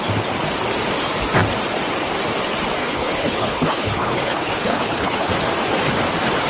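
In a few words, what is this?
stream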